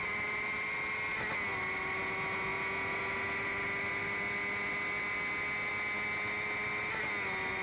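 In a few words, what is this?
race car engine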